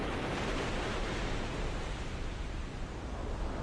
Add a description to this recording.
On the beach, Sound of the waves, Zoom H6 +Rode NT4